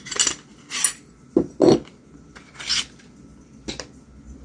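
Clear plastic packaging bag crinkling and rustling in short bursts as a pair of aluminum knife handle scales is unwrapped, with a light knock or two as the scales are handled.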